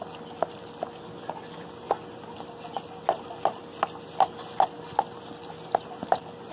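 Border collie mother licking her newborn puppy clean: quick wet tongue smacks, faint and scattered at first, then louder and regular at about two or three a second from about two and a half seconds in.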